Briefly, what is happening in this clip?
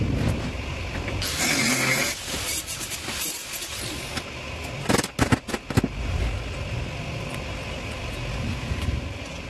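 A small angle grinder runs briefly on stainless steel tube.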